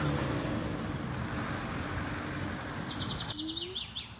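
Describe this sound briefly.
Steady road traffic noise from passing cars.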